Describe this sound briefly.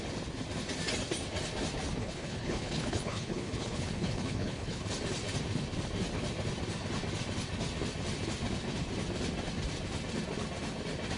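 Express passenger train running along the track, heard from on board: a steady rumble of the coaches with some clickety-clack of wheels over rail joints.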